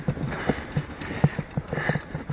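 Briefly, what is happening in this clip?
A camera mounted on a moving road bike picks up a busy, irregular run of knocks and rattles from road vibration over rough asphalt, over a low rumble of wind on the microphone.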